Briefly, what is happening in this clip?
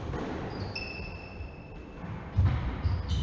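Squash rally.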